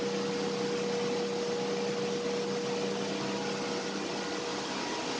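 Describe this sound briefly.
Steady, loud machinery drone of a ship's boiler room.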